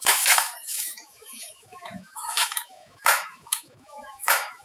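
Hands handling a rotary hammer and its accessories: a few sharp plastic-and-metal clicks and knocks, with short rustles between them.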